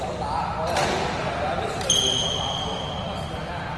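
Sounds of badminton play in a large sports hall: one sharp knock about a second in, then a high, steady squeak lasting over a second, over faint voices and a low, constant hum.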